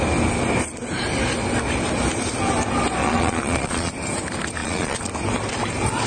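Steady rushing noise on a police body camera's microphone as the wearer moves, with a few brief knocks about half a second in and again past the middle.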